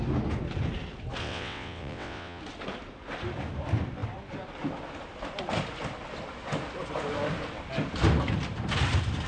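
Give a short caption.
Busy fish-port working noise: workers' voices in the background mixed with plastic fish crates knocking and being set down.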